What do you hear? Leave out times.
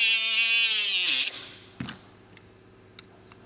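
Small handheld electric power tool sawing into the housing of a tailgate soft-close latch: a high motor whine with loud cutting hiss, its pitch sagging slightly under load.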